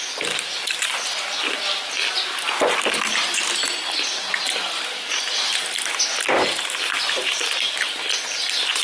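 A whole baked chicken being torn apart by hand: a run of small crackles and clicks as the skin and meat pull from the bones, with one louder thump about two-thirds of the way through.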